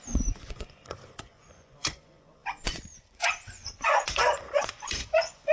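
A dog barking in short yaps over the second half, mixed with several sharp, irregular knocks.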